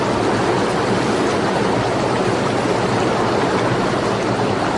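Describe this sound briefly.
Steady rushing noise of running water, like a stream.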